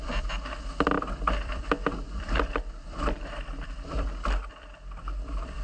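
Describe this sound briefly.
Water rushing and spraying along the hulls of a Nacra 17 catamaran sailing fast under spinnaker, with uneven splashes and slaps, over a steady low wind rumble on the microphone.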